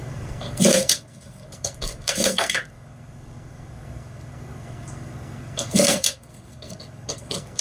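Industrial sewing machine stitching in four short bursts of a few stitches each, in two pairs, with light clicks between the bursts.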